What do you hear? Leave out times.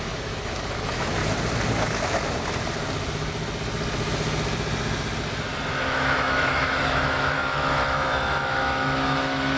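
Small engines of Japanese mini 4x4 trucks running under load off-road, the engine note rising and falling as they are driven hard. The sound changes abruptly a few times.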